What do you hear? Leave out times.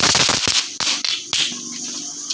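Ground fountain firework (anar) spraying sparks.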